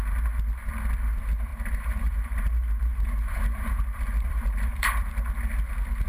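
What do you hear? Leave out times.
Off-road vehicle driving down a rough dirt and gravel track: a steady deep rumble of engine, tyres and wind on the microphone.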